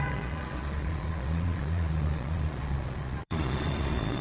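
Busy road traffic: engines of buses, cars and auto-rickshaws running with a steady low rumble, with a short vehicle horn at the start. The sound cuts out completely for a moment about three and a half seconds in, then a thin high tone sounds over the traffic near the end.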